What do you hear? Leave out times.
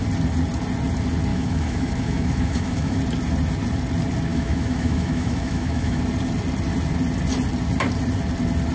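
Chicken and vegetables braising in soy sauce in a pot on a gas burner, simmering with a steady low rumble.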